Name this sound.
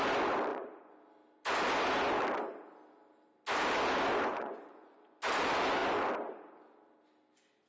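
handgun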